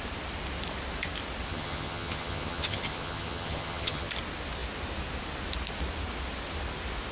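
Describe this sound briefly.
Scattered sharp little clicks and taps as a clear plastic folder strip is pressed and slid against the edges of a resin-clay flower cookie and the fingers holding it, about eight in all at uneven intervals.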